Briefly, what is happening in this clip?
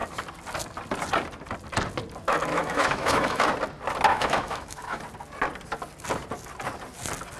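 A replacement radiator with plastic end tanks being fished down into a car's engine bay: irregular scraping and rustling as it rubs past surrounding parts, with scattered knocks.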